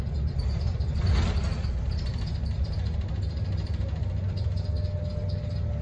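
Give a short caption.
Double-decker bus's diesel engine and road noise heard from inside the upper deck while under way: a steady low rumble.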